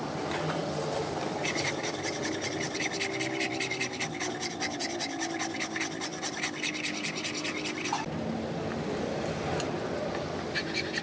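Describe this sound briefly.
Hand file rasping back and forth on a steel knife blade cut from a car suspension spring, which is clamped in a bench vise. The filing comes in two long bouts of rapid strokes with a short break between.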